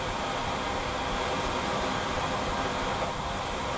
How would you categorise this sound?
Sound effects > Other mechanisms, engines, machines